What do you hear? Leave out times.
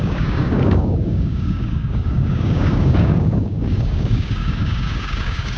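Wind roaring over the camera's microphone during a fast ski run, with the skis hissing and scraping on the snow.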